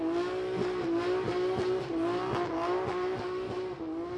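A car's tyres squealing in one long, steady screech with a slight waver, the car's engine held at high revs underneath.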